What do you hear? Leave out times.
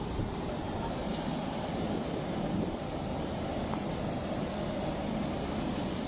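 Steady outdoor background noise of an open construction site.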